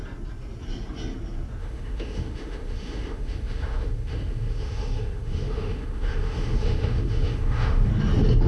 Singing/rumbling wire at the exSoviet military base, Vogelsang, Zehdenick, Germany - Wind in abandoned fencing-wire as heard by contactmics
This random pile of fencing wire abandoned decades ago is still silvery and un-rusted, but grass and other plants grow through it. In wind it moves as complex interlinked system creating percussive hums from low bass to higher pitches that reverberate inside. Unhearable to the ear, but audible to contact mics.
The contact mics are the simplest self made piezos, but using TritonAudio BigAmp Piezo pre-amplifiers, which are very effective. They reveal bass frequencies that previously I had no idea were there.
25 August 2021, ~16:00